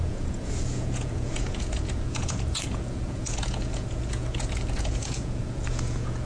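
Scattered, irregular clicks of a computer keyboard and mouse being worked, over a faint steady low hum.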